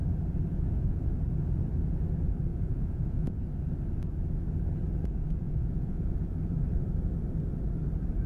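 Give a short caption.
Steady low drone inside the cabin of a Boeing 717 in flight: noise from its rear-mounted Rolls-Royce BR715 engines and the air rushing past.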